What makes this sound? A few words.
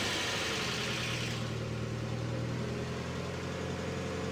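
car engine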